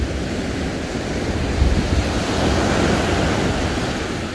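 Sea surf breaking and washing up the beach, with wind buffeting the microphone. The wash swells about two seconds in and eases off toward the end.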